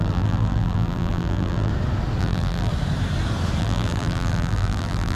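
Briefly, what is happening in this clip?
Street traffic noise: a steady low rumble of passing road vehicles.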